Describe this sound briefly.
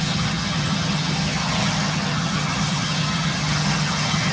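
Farm machinery running steadily: a Claas combine harvester at work harvesting grain, with a tractor and grain trailer standing by close at hand. A constant low engine hum under a wide, even noise, with no change in pace.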